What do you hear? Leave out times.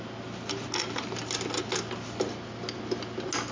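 The metal side cover of a Kawasaki FJ180V mower engine clicking and knocking against the crankcase as it is rocked back and forth by hand, not yet fully seated over the crankshaft and governor gear.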